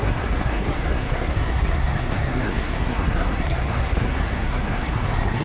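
Steady background noise with a low rumble and a thin, high, constant whine, unbroken throughout.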